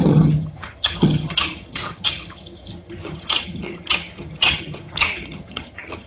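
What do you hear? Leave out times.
A person eating rice and curry by hand, chewing with frequent wet smacks and sharp mouth clicks.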